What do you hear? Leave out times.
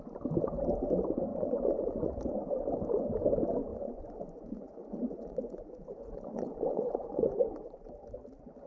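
Muffled underwater sound of water sloshing and gurgling around a submerged camera, dull and lacking all high tones, swelling and easing in loudness.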